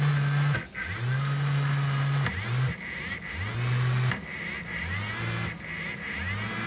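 Small DC hobby motor of a breadboard wiper circuit whirring in about six short runs of one to two seconds, each starting with a rising whine and stopping abruptly before the next. The stop-start is the 555 timer and motor driver switching the motor between clockwise and anticlockwise, sweeping the wiper arm back and forth.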